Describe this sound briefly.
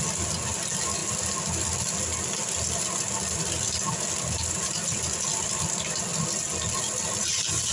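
Fried rice sizzling steadily in a nonstick frying pan while a spatula stirs and scrapes through it, with scattered light scrapes and ticks from the spatula on the pan.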